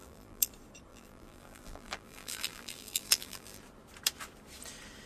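Scattered small metal clicks and clinks as a ball valve is taken apart by hand, its handle and small fittings being worked loose.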